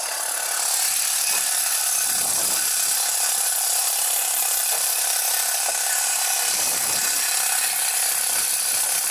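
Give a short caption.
Steady, loud rushing hiss of wind blowing across a body-worn camera's microphone, mostly high-pitched with little low end, with a few faint low gusts.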